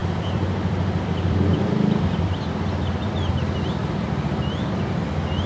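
Steady low background hum, swelling briefly about one and a half seconds in, with a few short faint bird chirps.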